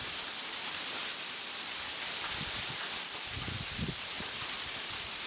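Steady high-pitched hiss of ambient noise in the pit, with low rumbles of wind on the microphone about two and a half and three and a half seconds in.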